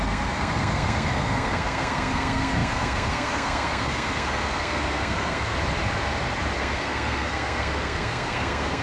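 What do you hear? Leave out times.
Kashima Rinkai Railway 6000-series diesel railcar pulling away from the station, its diesel engine running under power.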